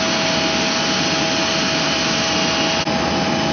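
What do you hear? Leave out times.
Jet aircraft turbine running steadily on the apron: a continuous rushing noise with a high steady whine.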